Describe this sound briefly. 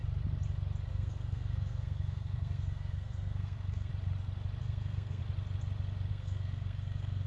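Tuned Subaru WRX's turbocharged flat-four idling steadily.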